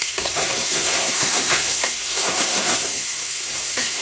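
Diced onions frying in hot oil with cumin seeds in a non-stick frying pan, with a steady sizzle. A spatula stirs and scrapes them across the pan.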